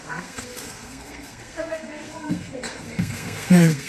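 Low room sound with faint voices talking in the background, then a woman's short "hmm" near the end.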